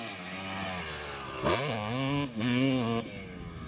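Dirt bike engine revving as it is ridden, its pitch rising and falling with the throttle, with a sharp climb about halfway through and a falling tone near the end.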